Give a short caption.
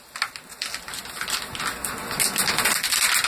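Plastic bag of soft-plastic fishing worms crinkling and rustling as it is pulled open by hand.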